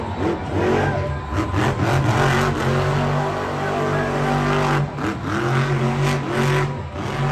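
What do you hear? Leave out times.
A monster truck's supercharged V8 revving hard.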